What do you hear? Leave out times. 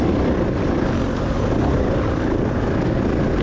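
Enduro dirt bike engine running steadily at speed, mixed with a dense rushing noise.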